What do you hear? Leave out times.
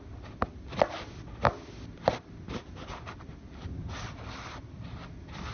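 Handling noise from a phone camera being set in place.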